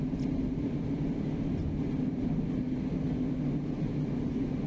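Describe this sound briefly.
Moscow Metro 81-765/766/767 'Moskva-2019' train heard from inside the car, running steadily between stations: a loud, even rumble of wheels on rail with a steady low drone.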